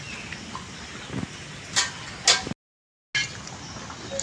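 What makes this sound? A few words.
dove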